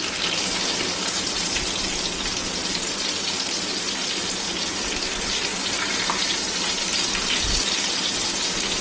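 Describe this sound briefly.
Chilli-and-flour-coated mackerel pieces shallow-frying in hot oil in a non-stick pan, with a steady sizzling crackle.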